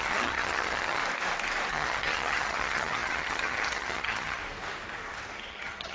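Audience applauding at the end of an opera duet, the clapping gradually dying down over the last couple of seconds.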